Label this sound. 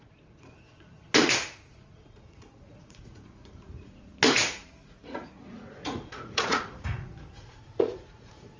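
pneumatic stapler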